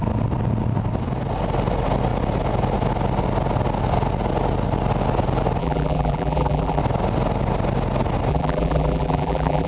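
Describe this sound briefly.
Cabin noise of a Piper Cherokee 235's six-cylinder Lycoming engine and propeller running at high power through the takeoff roll and climb-out.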